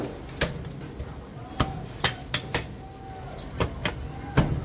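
Cleaver chopping through a roast goose onto a thick round wooden chopping block: about seven sharp chops at irregular intervals, the last and loudest near the end.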